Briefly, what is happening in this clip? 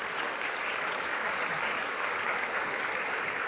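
Large seated audience applauding, many hands clapping in a dense, even patter.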